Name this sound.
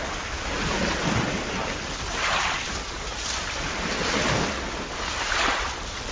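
boat wake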